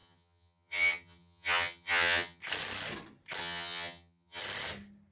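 Cordless impact wrench hammering in about six short bursts, each under a second, on a bolt through a nut welded to a rusted-in, seized rear wheel-bearing hub, trying to force the hub out.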